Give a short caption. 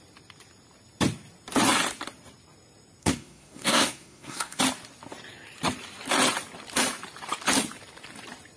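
Machete blows chopping into a felled sago palm trunk to split it.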